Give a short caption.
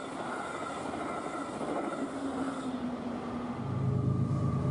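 A Brightline passenger train running past a grade crossing at speed.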